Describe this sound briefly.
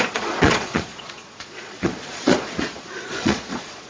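A scuffle: irregular thumps, bumps and rustles of bodies, feet and the armchair as one person lunges and another scrambles away.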